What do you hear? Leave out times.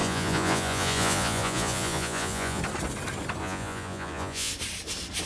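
Shay geared steam locomotive venting steam from its open cylinder cocks: a loud, steady hiss.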